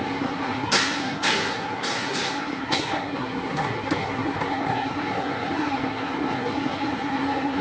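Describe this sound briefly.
Steady machine hum with several fixed tones, like an electric motor running.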